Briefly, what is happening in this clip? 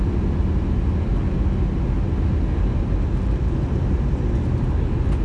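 Steady cabin noise of an Airbus A320-214 in flight: the even rumble of airflow and its CFM56 engines.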